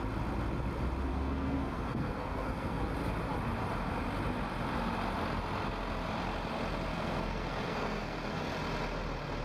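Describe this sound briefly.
Case 580L backhoe loader's turbo diesel engine running under load.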